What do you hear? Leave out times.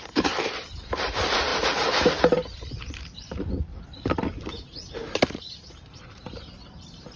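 Akadama bonsai soil granules poured from a scoop into a plastic tub.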